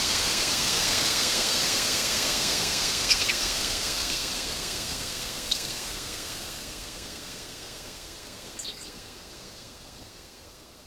Brownsea Island, Dorset, UK - Robin singing
Robin recorded on Brownsea Island Dorset